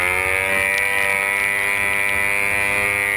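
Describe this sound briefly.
Racing outboard motor of a C-class runabout race boat running at high revs, heard from aboard the boat.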